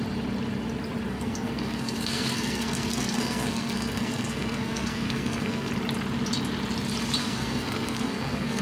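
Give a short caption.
Shrimp and corn kakiage tempura deep-frying in hot oil in a cast-iron wok.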